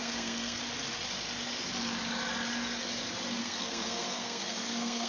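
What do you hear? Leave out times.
Model train running on a curved track: the small electric motor whirs steadily under the clatter of wheels on rail, with a low hum that comes and goes.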